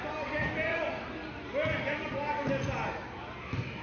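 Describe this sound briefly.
Basketball bouncing on a gym floor during a youth game, over the chatter and calls of players and spectators, echoing in a large hall. A few short high squeaks come through.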